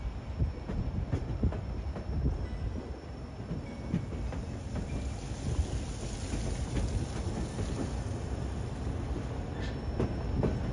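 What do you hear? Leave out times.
Narrow-gauge train cars rolling along the track: a steady rumble of wheels on rail.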